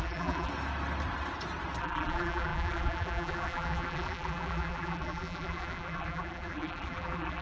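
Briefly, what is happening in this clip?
A 120 hp farm tractor's diesel engine runs steadily under load as it pulls a disc plough through the soil. It grows slowly fainter as the tractor draws away.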